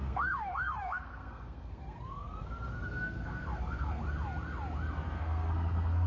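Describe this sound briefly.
Several emergency-vehicle sirens from a procession of fire engines and police cars driving past, overlapping: slow rising-and-falling wails, fast repeated yelps, and a few short bursts of very rapid warbling.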